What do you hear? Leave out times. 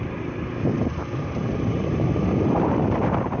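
Road and wind noise heard from a moving vehicle.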